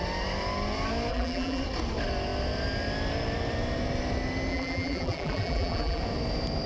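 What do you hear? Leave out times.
Onboard sound of a 1976 Beagle Mk4 Clubmans race car's engine at racing speed. It rises in pitch as it pulls through the gears.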